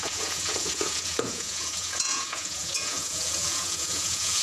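Chopped onion, capsicum and green chilli sizzling in hot oil in a metal kadai, stirred with a metal spatula that scrapes and clinks against the pan now and then over a steady hiss.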